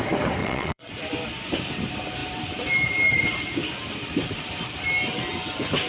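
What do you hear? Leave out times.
Train running, heard from aboard the coach: wheels clattering over rail joints and points.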